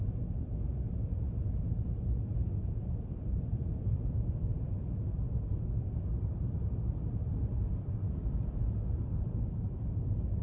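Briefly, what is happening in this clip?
Steady low road rumble inside the cabin of a Daihatsu Taft cruising on an expressway: tyre and engine noise.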